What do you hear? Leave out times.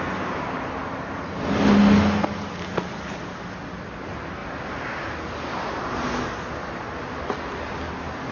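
Road traffic noise: a steady background of cars.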